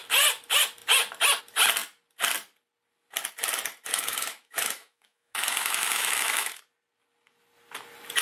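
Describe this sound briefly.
Woodworking workshop noises: knocks and short runs of tool noise that stop and start abruptly, over a faint steady hum.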